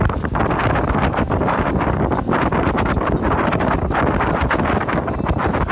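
Wind buffeting the microphone in uneven gusts over the rush of water along the hull of a Sabre 22 trailer sailer under sail.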